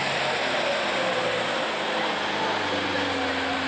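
Off-road 4x4 engine running under load in deep water, its revs shifting about a second in and rising near the end.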